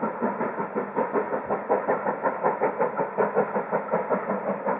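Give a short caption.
Steam locomotive hauling a train of coaches, with a steady rhythmic beat and the clatter of coach wheels on the rails.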